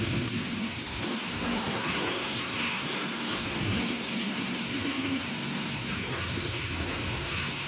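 Pressure washer running steadily, its motor droning under the hiss of the high-pressure water jet spraying onto a car's bodywork.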